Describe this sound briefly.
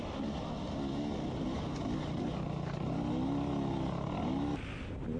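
Dirt bike engine revving up and down as the throttle is worked on single track.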